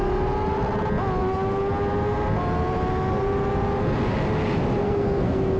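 Yamaha sportbike's engine at high revs under hard acceleration, shifting up through the gears, with wind rush. The engine note falls slowly over the last couple of seconds.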